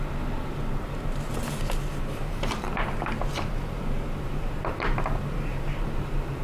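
Small sharp plastic clicks and rattles from handling a bicycle light's plastic handlebar bracket with its toothed strap, in two short clusters about two seconds apart, over a low steady hum.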